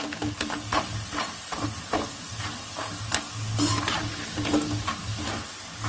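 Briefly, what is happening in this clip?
Besan-coated peanuts sizzling in hot oil in a kadhai, with frequent sharp clicks and scrapes as a perforated metal skimmer stirs them against the pan. The oil is still foaming and bubbling, the sign that the peanuts are not yet fully fried.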